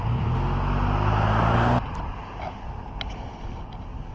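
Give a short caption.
Suzuki motorcycle engine running under a rush of wind and ground noise as the bike goes off the road into dirt.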